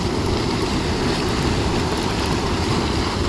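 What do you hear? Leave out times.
Steady wind noise on the microphone over moving river water.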